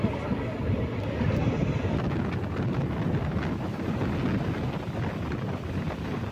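Purulia–Tirunelveli Express train running, a steady rumble of wheels on rail with wind buffeting the microphone.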